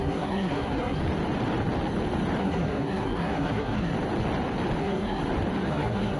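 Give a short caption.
Steady wind rush over the microphone from a moving vehicle, with engine and tyre-on-road noise underneath, holding an even level throughout.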